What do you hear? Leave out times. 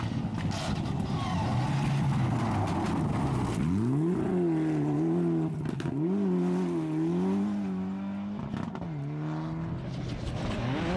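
Rally cars on a gravel stage passing at full attack, engines revving hard and dropping back through quick gear changes.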